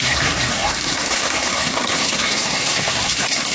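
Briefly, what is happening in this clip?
Water trickling steadily into a small garden pond, with a few short knocks.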